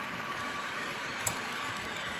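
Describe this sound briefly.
N-scale model train, an E103 electric locomotive model with coaches, running steadily along the layout's track: an even running noise from the small motor and wheels on the rails.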